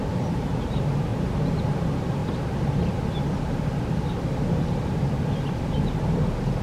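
A distant high-speed boat running flat out: a steady low engine drone with no change in level, while faint short bird chirps come and go above it.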